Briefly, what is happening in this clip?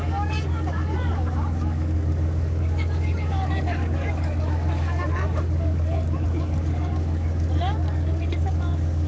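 A sampan's inboard engine running steadily with a deep, even hum, the propeller turning to hold the boat against the pier.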